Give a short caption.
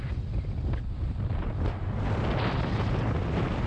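Wind buffeting the microphone.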